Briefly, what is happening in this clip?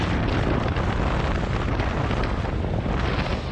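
Wind buffeting the microphone of a camera on a moving motorcycle at about 55 km/h.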